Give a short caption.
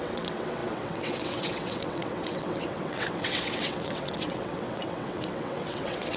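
Aluminium foil crinkling and crunching as it is crumpled and pressed by hand over electrical feedthrough connectors, in irregular crackles throughout, over a faint steady hum.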